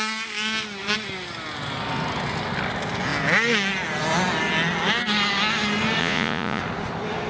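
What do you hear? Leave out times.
Dirt bike engines revving on a motocross track.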